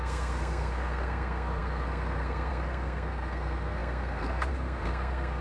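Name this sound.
tractor engine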